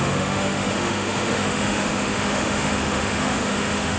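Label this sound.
boat engine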